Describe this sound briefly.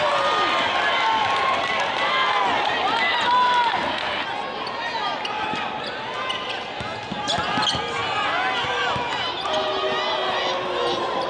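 Live basketball game sound in a gym: a basketball bouncing on the hardwood floor again and again, with crowd voices and shouting filling the hall.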